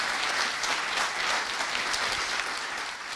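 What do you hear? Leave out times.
Audience applauding, many hands clapping together.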